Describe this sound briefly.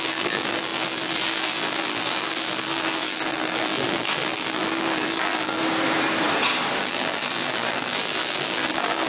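Factory workshop noise from a row of induction brazing machines.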